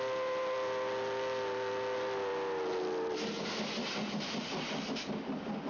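Steam locomotive's chime whistle blowing one long blast of about three and a half seconds, sagging slightly in pitch as it dies away. The rattle and clatter of passenger coach wheels rolling past follows.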